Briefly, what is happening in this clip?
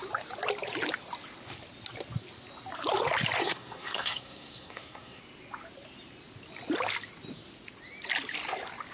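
Small birds chirping over the calm lake at dawn.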